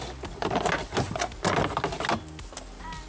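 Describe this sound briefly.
A plastic access cover being pulled off a minivan's rear interior side trim panel: a run of clicks and knocks as its clips pop loose and the plastic is handled.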